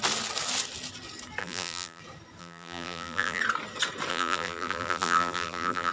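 Plastic-wrapped noodle packets rustling, then a loaded wheeled shopping basket rattling and clicking steadily as it rolls along a tiled floor, starting about three and a half seconds in.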